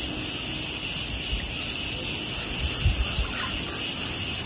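Insects buzzing steadily and high-pitched, an unbroken drone.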